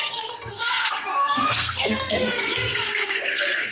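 Water running from a garden hose and splashing.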